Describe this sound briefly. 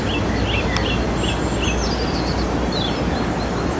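Outdoor birdsong: several small birds singing and calling, with a few quick runs of repeated high notes, over a steady low background rumble.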